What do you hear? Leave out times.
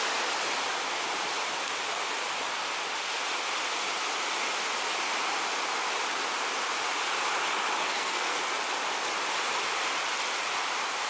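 Ocean surf: small waves breaking and washing at the shoreline, a steady rushing noise that swells slightly several times.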